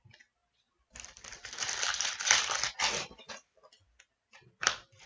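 Foil trading-card pack wrapper crinkling as it is torn open, for about two and a half seconds from a second in. It is followed by a few short crackles as the cards are handled.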